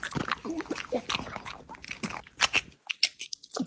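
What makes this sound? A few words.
dog chewing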